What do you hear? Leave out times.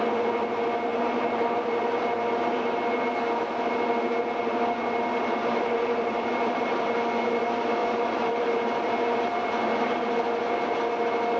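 Steady machinery hum with several held tones that stay unchanged throughout, with no knocks or starts.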